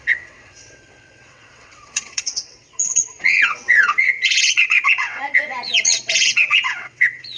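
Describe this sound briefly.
White-rumped shama (murai batu) singing in a cage.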